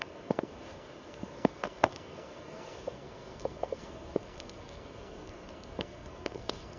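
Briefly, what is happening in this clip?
Irregular short, sharp clicks and taps of small objects being handled, over a steady background hiss.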